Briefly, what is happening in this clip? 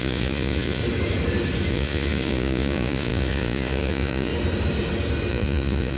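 Empty covered hopper cars of a freight grain train rolling past close by.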